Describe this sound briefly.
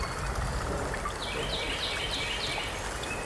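Steady low rumble of outdoor background noise with a bird chirping.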